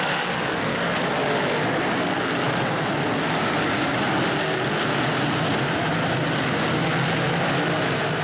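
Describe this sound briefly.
A pack of big-block modified dirt race cars with V8 engines, running together around the track.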